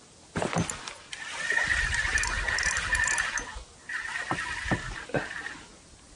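Feeder rod picked up with a couple of sharp knocks, then its spinning reel wound in two spells, a whirring with a steady high tone and a few light knocks between: line being reeled in after a bite.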